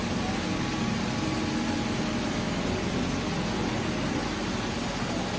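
Excavator's diesel engine running steadily, under an even hiss.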